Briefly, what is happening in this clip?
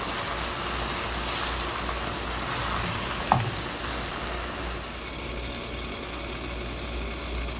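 Sugar syrup boiling in a nonstick pan while it is cooked down to one-string consistency, with a steady bubbling sizzle.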